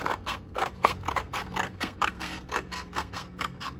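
Scissors cutting through black card in a quick run of short snips, about four a second.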